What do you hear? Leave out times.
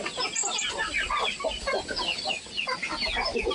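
A flock of Indonesian village chickens (ayam kampung) clucking and cheeping.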